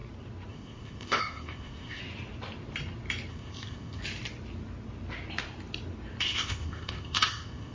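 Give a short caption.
Dungeness crab shell being cracked and picked apart by hand close to the microphone: irregular small clicks and crackles.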